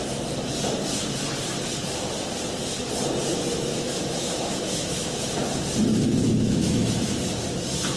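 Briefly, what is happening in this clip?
Whiteboard eraser rubbing across a whiteboard in repeated wiping strokes.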